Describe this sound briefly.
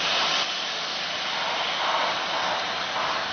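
Railhead treatment train passing, its high-pressure water jets blasting the rails with a steady loud hiss over the running of its Class 66 diesel locomotives.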